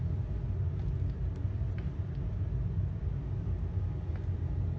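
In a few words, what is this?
tone probe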